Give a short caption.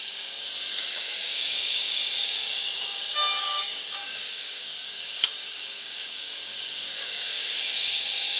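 A person whistling a few short notes that rise and fall.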